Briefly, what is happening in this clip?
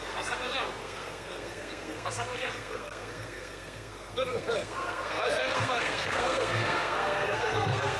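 Shouting voices of corners and onlookers over a kickboxing bout, with scattered thuds of gloved punches and kicks landing and feet on the ring canvas.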